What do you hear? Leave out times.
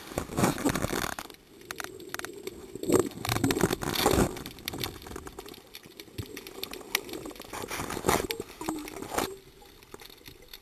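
Muffled water noise picked up by an underwater camera's microphone, with irregular swishing swells and knocks as the camera moves through the water.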